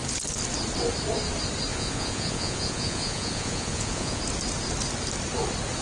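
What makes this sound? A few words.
cricket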